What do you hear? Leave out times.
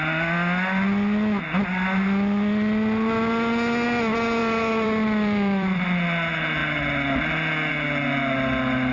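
Yamaha YZ85 two-stroke single-cylinder engine in a 1994 Honda RS125 race bike, run hard around a track.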